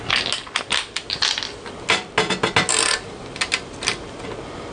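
Small metal screws and a screwdriver clicking and tapping against a car radio's sheet-metal chassis as it is put back together, a quick irregular run of sharp clicks that thins out after about three seconds.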